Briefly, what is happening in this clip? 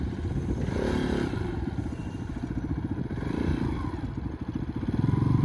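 Bajaj Pulsar RS200's single-cylinder engine running under way, its note rising and falling again and again as the throttle is opened and closed.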